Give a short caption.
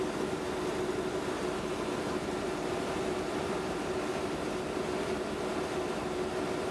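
Diesel-electric locomotive's engine running at a steady droning hum at close range, with no rhythm of wheels on rail joints.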